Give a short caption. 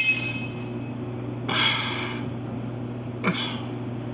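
Pliers clicking and scraping on the metal drain trap and fittings under a drinking fountain.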